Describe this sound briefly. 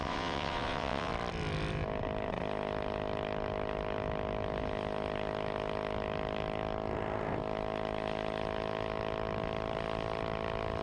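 Modified Honda GX160 single-cylinder four-stroke engine of a minibike running at high, steady revs at speed.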